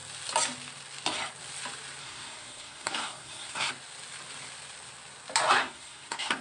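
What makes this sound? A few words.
wok stirring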